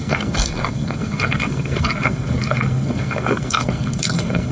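A person chewing French fries close to the microphone, with quiet, irregular small clicks of the mouth. The fries are soft with only a slight crisp on the outside.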